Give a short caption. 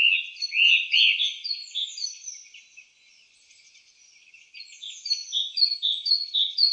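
Songbirds singing in bouts of quick, high, repeated chirping notes.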